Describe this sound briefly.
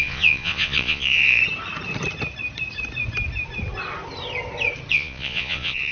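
Birds chirping: quick falling chirps repeated over and over.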